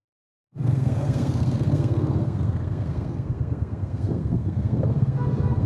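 A vehicle's engine running steadily with a rapid low pulsing, heard from on board as it drives along the street. It cuts in suddenly under a second in, after dead silence.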